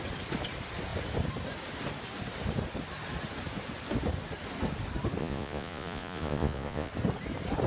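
Violent storm wind gusting with driving rain, the gusts heavily buffeting the microphone; loud and continuous, surging unevenly.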